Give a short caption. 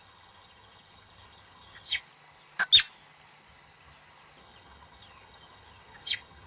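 Marmot alarm calls.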